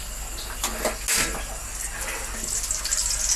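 Chopped garlic sizzling in hot oil in a stainless steel pot, with a sharp metal knock about a second in.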